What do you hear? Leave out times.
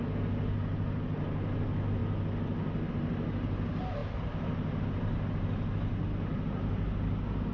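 Semi truck's diesel engine running at low speed as the truck manoeuvres slowly, its note shifting a little.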